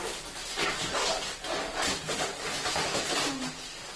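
Packaging being handled and pulled off a ceramic soap dispenser: irregular crinkling and rustling in short bursts.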